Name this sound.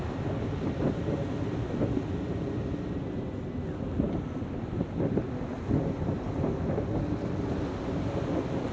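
wind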